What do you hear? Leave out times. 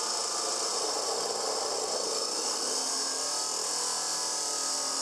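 Dewalt D28710 14-inch abrasive chop saw cutting through 1/8-inch-wall, 3-inch square steel tubing: a steady, loud abrasive grinding with a strong high hiss. Under it the motor hum wavers in pitch as the wheel is fed into the steel.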